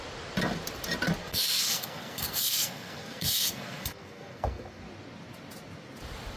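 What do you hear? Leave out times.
Scattered knocks, clatters and scraping from manual building work with hand tools, rubble and concrete blocks.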